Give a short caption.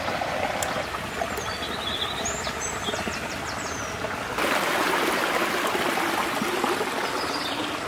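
Forest ambience of steadily running water, with birds chirping briefly now and then. Scattered light clicks come from sticks being handled and arranged for a small campfire.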